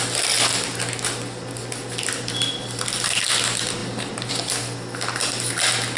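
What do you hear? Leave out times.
Foil booster-pack wrappers crinkling and rustling in irregular bursts as they are torn open and handled.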